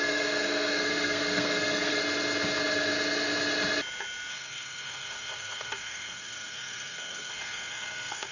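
Optimum MB4 mill-drill spindle running with a steady whine while a 2.1 mm drill bores small holes in a bearing-block casting. About three and a half seconds in, the tone changes abruptly: the lower hum drops away and a higher whine is left.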